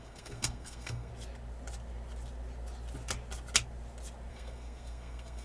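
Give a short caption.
Trading cards being handled on a table.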